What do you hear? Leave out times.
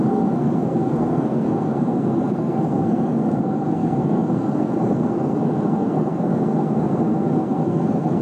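Steady cabin noise of a Boeing 737-600 in cruise, heard from inside the cabin over the wing: the even drone of its CFM56 turbofan engines and the rush of air past the fuselage, with a faint steady hum running through it.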